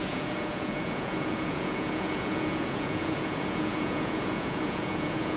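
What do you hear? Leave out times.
Steady train noise beside a DB regional train of red passenger coaches: a constant rumble with a faint steady high whine.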